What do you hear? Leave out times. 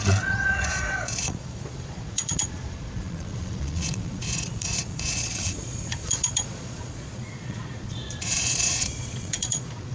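Ratchet wrench clicking on the crankshaft pulley bolt of a Toyota 4K engine as the crank is turned by hand to find the timing mark: three quick bursts of a few sharp clicks each, the loudest sounds.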